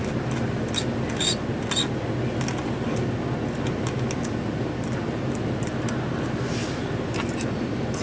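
Scattered light scratchy ticks and clicks of a metal dip-pen nib on a glass sheet and against a small enamel jar as it is dipped and drawn, over a steady low hum.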